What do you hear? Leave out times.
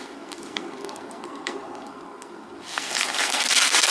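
Kitchen handling sounds.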